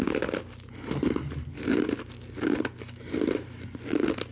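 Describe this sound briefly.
Frozen powdery ice being crunched and chewed close to the microphone.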